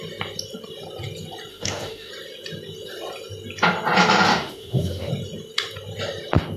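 A cat eating from a plastic bowl: faint chewing with scattered small wet clicks and ticks. There is a short rustling burst about four seconds in, and a single sharp click near the end.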